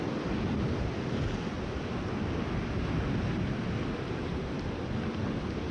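Ocean surf breaking and washing over rocks at the shoreline, a steady rush of water, with wind buffeting the microphone.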